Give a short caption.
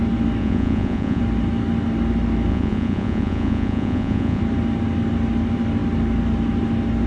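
Steady mechanical hum with a constant low tone and a fainter higher one, even in level throughout.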